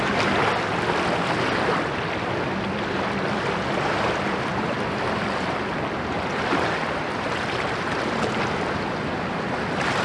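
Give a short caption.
Steady rushing noise of wind and river water, rising and falling gently, with a faint low drone from a distant inland cargo ship's engine that wavers slightly in pitch.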